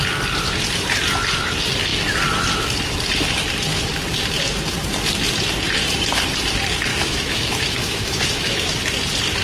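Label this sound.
outdoor ambience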